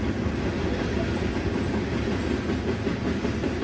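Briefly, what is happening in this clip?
CSX freight train of open-top cars rolling past at a grade crossing: a steady rumble with the clickety-clack of wheels over the rail joints.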